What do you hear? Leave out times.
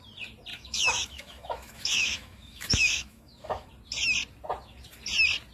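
Young caged songbird calling.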